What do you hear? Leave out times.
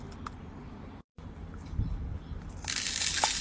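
Beads poured from a small plastic bottle into the compartments of a plastic bead organizer.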